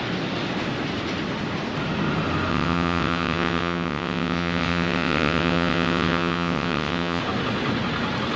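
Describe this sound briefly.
Steady downtown street traffic noise, a continuous rumble and hiss of passing vehicles.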